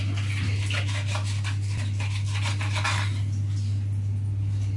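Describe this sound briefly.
Knife blade scraping the flesh off a fish fillet on a wooden cutting board.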